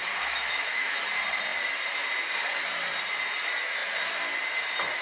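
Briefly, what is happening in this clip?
Dyson cordless stick vacuum running with a steady high whine and hiss as its head is worked over pool table cloth.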